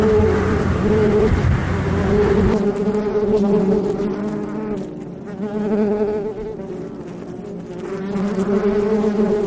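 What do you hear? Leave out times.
Honeybees buzzing around an opened hive as its frames are lifted out: a steady, pitched hum that swells and fades.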